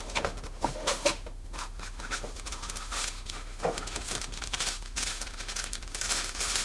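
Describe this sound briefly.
Clear plastic packaging crinkling and rustling as it is handled and pulled apart.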